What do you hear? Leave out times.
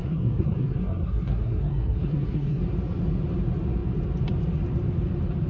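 A car driving on a city road, heard from inside the cabin.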